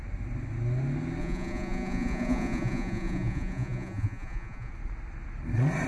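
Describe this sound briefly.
2015 Dodge Charger R/T's 5.7-litre HEMI V8 heard at the exhaust tip, idling and being revved again and again.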